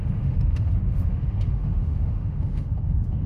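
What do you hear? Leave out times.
Steady low rumble of a car driving, heard from inside the cabin: engine and tyre noise with no speech.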